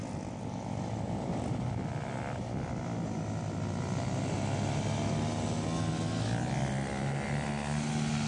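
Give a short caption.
Off-road motorcycle engines running and revving, the pitch climbing and falling with the throttle as the bikes accelerate.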